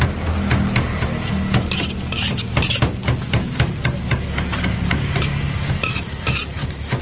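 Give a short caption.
Metal spatula scraping and clanking against a large steel wok as a heap of fried rice is stir-fried.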